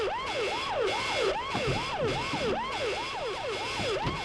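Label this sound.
siren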